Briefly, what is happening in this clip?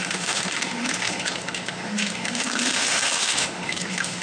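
Aquarium water sloshing and splashing as a fish net is worked about in the tank and inside a floating plastic fish bag, with small clicks and knocks.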